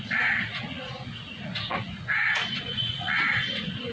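A bird calling three times in short, loud calls: once near the start, then twice close together in the second half.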